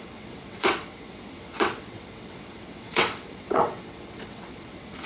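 Kitchen knife knocking on a plastic cutting board as garlic cloves are cut: five sharp knocks at uneven gaps of about a second.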